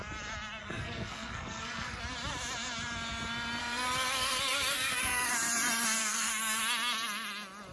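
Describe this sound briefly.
Enforcer Stingray RC hydroplane running at speed on open water, its motor a steady, wavering note.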